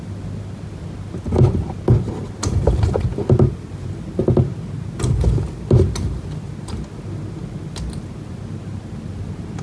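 African bullfrog striking at and gulping down a pinkie mouse: a run of sharp clicks and knocks over a few seconds, the loudest about one and a half and five and a half seconds in, then a few faint ticks.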